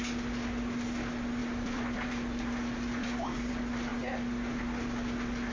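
A steady, loud hum at one constant pitch that does not change at all, with a faint even hiss beneath it.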